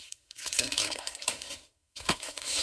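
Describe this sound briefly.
Plastic bags of model-kit sprues crinkling as they are handled. A few light clicks come first.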